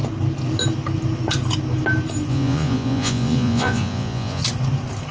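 Wooden chopsticks clicking against a ceramic bowl of noodle soup as the noodles are stirred and picked up: about seven sharp taps with a short ring, roughly one a second, over a steady low hum. A short slurp of noodles right at the start.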